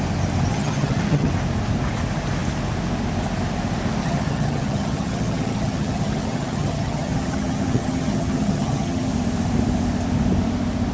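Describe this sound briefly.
Diesel engine of a passing general cargo ship running steadily, a low hum with several steady tones, mixed with wind on the microphone and the wash of water.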